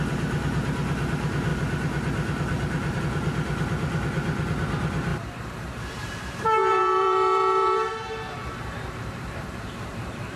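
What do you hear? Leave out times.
Diesel locomotive engine running steadily at close range.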